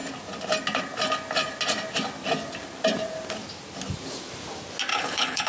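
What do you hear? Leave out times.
Irregular light metallic clicks and taps with short ringing notes: small bolts and a screwdriver knocking against a clutch pressure plate and flywheel as the plate is bolted up by hand.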